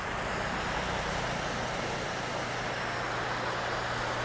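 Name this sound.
stream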